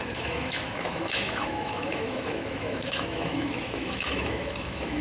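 Close-up chewing of a mouthful of food with the mouth closed, soft and wet, with a few sharp clicks from the mouth or the fingers on the metal plate, the loudest about a second in.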